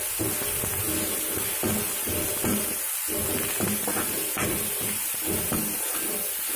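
Chopped onions sizzling in hot oil in an aluminium kadai while a spatula stirs and scrapes them around the pan, with one sharper clink of the spatula against the pan a little past halfway. The onions are softening in the oil.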